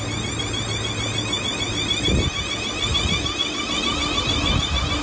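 South Western Railway Siemens Desiro electric multiple unit pulling away, its traction equipment whining in repeated sliding tones over a steady low hum. From about two seconds in there are several knocks as the wheels run over the rail joints and points.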